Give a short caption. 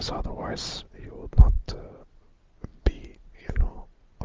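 A person whispering in irregular bursts, with short pauses between phrases.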